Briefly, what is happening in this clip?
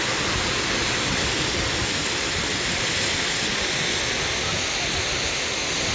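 Wind buffeting the microphone over the steady rush of Selvallafoss waterfall.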